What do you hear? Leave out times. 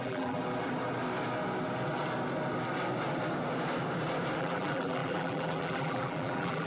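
Jet engine noise played over a hall's loudspeakers.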